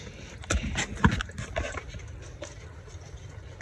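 A few sharp knocks and cracks, the loudest about a second in, then fainter ones, as someone crouches and works by hand among mangrove roots.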